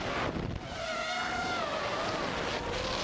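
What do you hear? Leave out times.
Onboard audio of a 5-inch racing quadcopter's Emax RS2205 brushless motors spinning DAL props: a motor whine that rises and falls with the throttle, over a heavy rush of wind and prop wash on the microphone.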